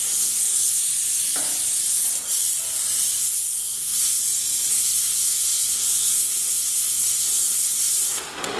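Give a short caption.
A few knocks and clicks.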